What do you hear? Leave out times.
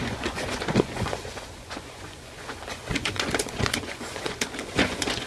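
Christmas wrapping paper crinkling and rustling in fits and starts as a small dog burrows underneath it and pushes it about.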